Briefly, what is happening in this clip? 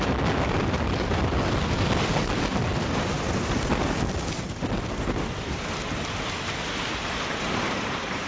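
Explosive implosion of the reinforced-concrete Kingdome heard close up: a low rumble.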